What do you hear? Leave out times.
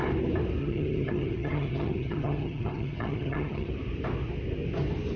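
Light metallic clicks and clinks of hand tools against the headstock of a Craftsman 12-inch lathe.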